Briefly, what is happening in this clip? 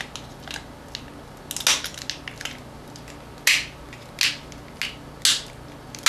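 Plastic casing of a small handheld device cracking and snapping as it is prised apart by hand.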